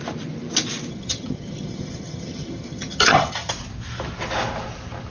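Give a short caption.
Scattered clicks and knocks of small tools and parts being handled at a cue lathe, over a steady electric hum.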